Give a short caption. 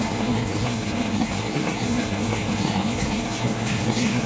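Automatic corrugated-carton production line (lead-edge feeder, two-colour printer, die cutter and folder gluer) running in production: a steady loud machine noise with a constant low hum.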